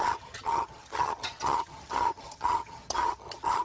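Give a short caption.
A man doing a forceful breathing exercise.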